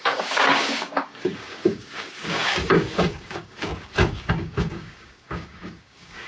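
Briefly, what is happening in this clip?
A wooden plank used as a lever on a car's front lower suspension arm, knocking, creaking and scraping in a string of sharp knocks.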